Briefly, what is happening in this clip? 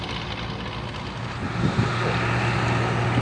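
Tractor diesel engine running steadily as it pulls a loaded trailer across the field.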